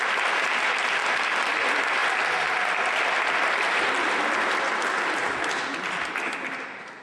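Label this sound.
applause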